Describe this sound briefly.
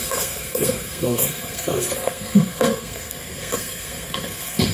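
A metal fork clinking and scraping against a stainless steel pot as fish steaks are turned in oily marinade: irregular light knocks.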